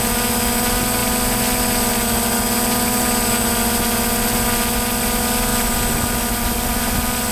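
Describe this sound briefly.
DJI Phantom quadcopter's four electric motors and propellers humming steadily, as picked up by the GoPro Hero3 mounted on the drone, with a thin high whine above the hum.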